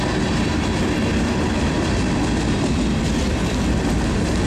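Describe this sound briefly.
Freight cars of a mixed manifest train rolling past at close range: a steady, loud rumble of steel wheels on the rails.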